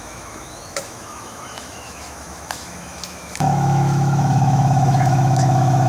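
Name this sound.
vehicle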